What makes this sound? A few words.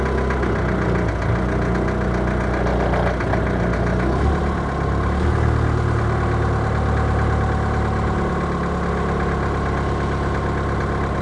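forklift engine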